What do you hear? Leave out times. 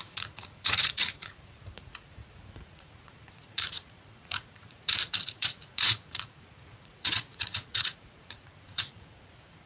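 Sharp plastic clicks and light rattles in irregular runs as the gears and driving ring of a LEGO Technic gearbox are moved by hand.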